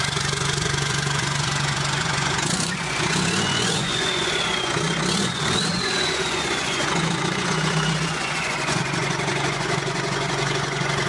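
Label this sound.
diesel engine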